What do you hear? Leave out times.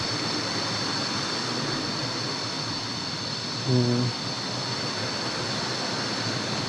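Steady rushing of flowing stream water, with a steady high-pitched drone over it.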